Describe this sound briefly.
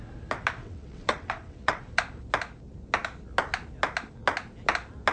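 Table-tennis rally.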